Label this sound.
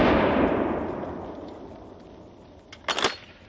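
shotgun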